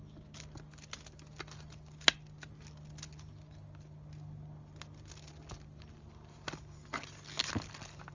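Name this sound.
cat toy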